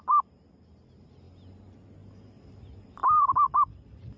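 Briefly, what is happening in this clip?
Zebra dove (perkutut) cooing.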